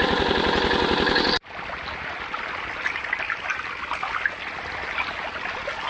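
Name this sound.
water pump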